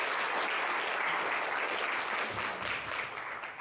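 Audience applauding, many hands clapping together, the clapping fading away near the end.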